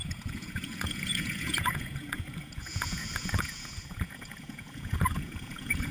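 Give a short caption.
Underwater sound picked up through an action camera's housing on a dive: a low rumble with frequent knocks and scrapes from handling.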